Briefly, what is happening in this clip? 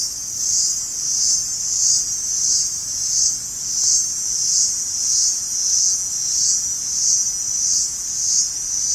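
Cicadas calling from large trees.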